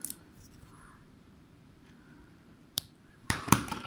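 Hands working fishing line and a hook on a tabletop: a single sharp click about three seconds in, then a quick cluster of clicks and scraping near the end.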